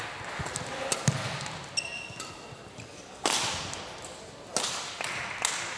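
Scattered sharp cracks of badminton racket strings hitting shuttlecocks, and shoes on the court floor, echoing through a large sports hall, with voices murmuring in the background. The loudest crack comes about three seconds in.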